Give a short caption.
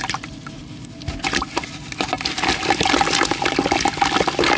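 A crumbly sandy block being dipped into water and crushed by hand: gritty crunching.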